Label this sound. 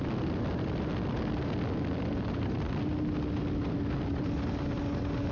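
motorcycle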